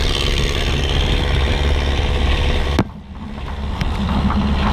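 A vehicle's engine running while under way, with road and wind noise on the microphone. About three seconds in the sound drops sharply and then builds back up.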